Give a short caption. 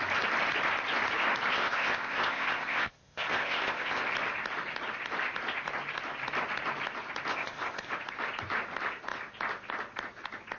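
Audience applauding.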